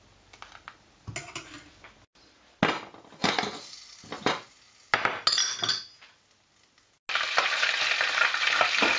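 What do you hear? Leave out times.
A few scattered scrapes and knocks of a metal spoon in a steel pot of thick soup.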